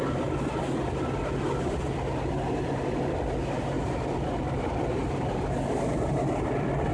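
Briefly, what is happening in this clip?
Washington Metro railcar running at speed, heard from inside the car: a steady rumble with a low hum underneath.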